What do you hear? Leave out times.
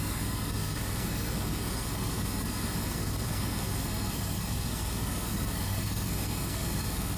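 Helicopter in flight heard from inside the cabin: a steady, heavy low drone of engine and rotor with an even hiss of air over the airframe.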